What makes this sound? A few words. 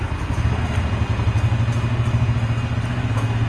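engine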